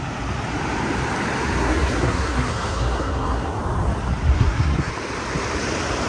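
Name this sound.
ocean waves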